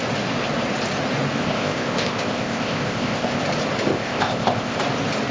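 A wok of asam pedas fish broth heating on the stove, not yet at the boil, with a steady rushing noise and a few light taps of a metal spatula against the aluminium wok as the fish is moved about.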